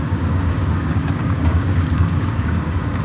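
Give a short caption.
A steady low rumble.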